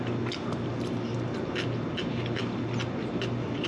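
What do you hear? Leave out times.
Eating sounds: chewing, with scattered short clicks of wooden chopsticks picking at a plastic lunch-box tray, over a steady low hum.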